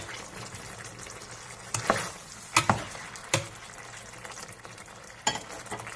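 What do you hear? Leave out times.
Oyster mushrooms sizzling and bubbling in their own juices in a stainless frying pan while being stirred with a plastic spatula, which knocks and scrapes against the pan several times.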